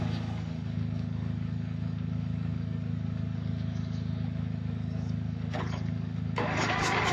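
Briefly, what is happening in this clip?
Valmet 500 tractor's diesel engine idling steadily.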